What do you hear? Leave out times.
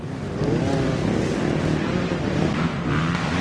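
Dirt bike engines revving hard as racers pass, the pitch rising and falling again and again as the riders open the throttle and shift.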